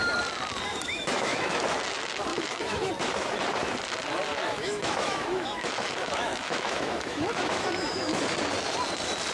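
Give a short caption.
Fireworks going off: repeated bangs and crackling throughout.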